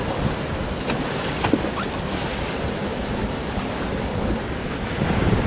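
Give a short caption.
Wind buffeting the microphone and water washing past the hull of a Contessa 26 sailing yacht under way, with a few faint light knocks.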